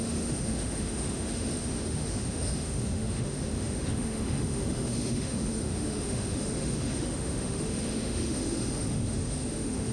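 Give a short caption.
Container freight train heard from aboard a moving car: a steady rumble of steel wheels rolling on the rails.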